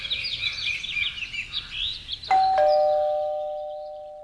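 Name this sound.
doorbell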